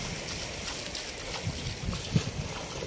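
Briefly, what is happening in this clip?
Small waves breaking and washing in over a shallow beach, with wind buffeting the microphone in low, uneven gusts.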